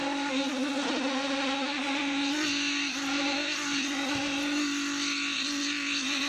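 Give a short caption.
Small petrol engine of a concrete poker vibrator running steadily at a high pitch while the vibrator's flexible shaft is worked into wet concrete.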